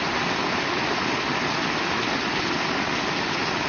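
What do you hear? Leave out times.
Heavy rain falling steadily: a dense, even hiss that does not change.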